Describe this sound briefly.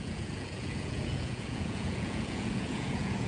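Busy street traffic: a steady low rumble of car and motorcycle engines.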